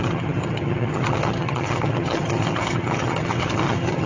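Grey plastic mailer pouch crinkling faintly as it is handled, with small irregular clicks of scissors cutting it open, over a steady low hum.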